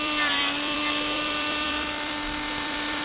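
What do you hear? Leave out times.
Electric nail drill (e-file) running at a steady hum, its bit filing lightly around the edges of lifted gel on a nail.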